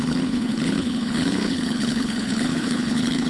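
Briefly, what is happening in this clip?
Engine of a 1/3-scale Sopwith Pup radio-controlled model biplane.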